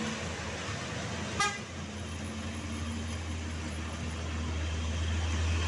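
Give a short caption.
Truck and car engines running in slow traffic, with horn toots.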